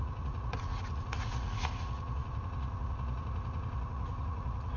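Steady low mechanical hum with a faint high tone over it, and a few soft clicks of a metal spoon spreading sautéed vegetables over ricotta on pizza dough.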